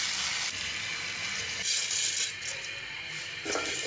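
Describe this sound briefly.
Whole shell-on prawns sizzling in oil in a pan and being stirred with a metal spatula, a steady hiss.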